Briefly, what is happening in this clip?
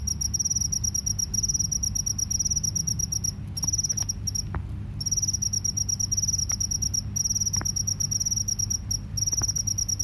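Male crickets chirping by rubbing their raised wings together: a loud, shrill, rapidly pulsed trill, nearly continuous, broken by a few short pauses.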